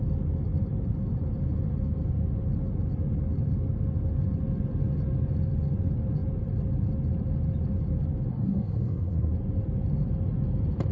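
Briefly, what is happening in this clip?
Steady low rumble of jet engines and airflow inside the cabin of an Airbus A321-232 with IAE V2500 engines, climbing out after takeoff with flaps extended.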